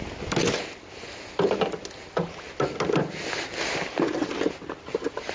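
Handling noise from fishing gear: a string of irregular knocks and clicks with rustling between, the sharpest about half a second in.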